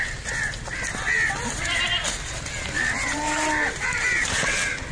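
Farmyard animal calls: many short, repeated fowl calls, with one longer, lower animal call about three and a half seconds in. A few clicks and rustles, the loudest about four and a half seconds in.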